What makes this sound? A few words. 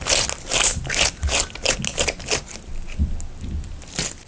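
slime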